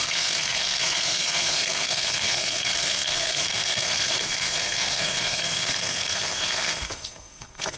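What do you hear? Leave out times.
Hand-cranked ice auger drilling through the ice: a steady grinding scrape of the blades cutting.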